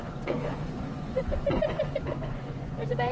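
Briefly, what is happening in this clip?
Mountain coaster cart running on its rail track.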